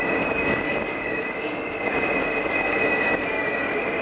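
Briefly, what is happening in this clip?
Miami Metrorail train running, heard from inside the car.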